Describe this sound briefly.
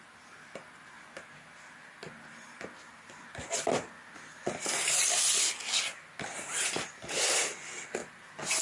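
Small cardboard boxes handled by hand.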